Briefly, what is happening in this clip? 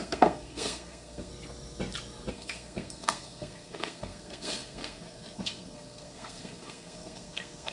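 Ceramic bowls and spoons clinking and knocking during a hand-eaten meal, with chewing.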